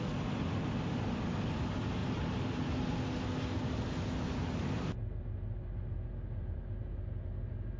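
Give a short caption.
John Deere S690 combine harvesting corn, heard close up from outside the machine: a loud, steady rushing noise of the running machine and its corn head taking in standing stalks.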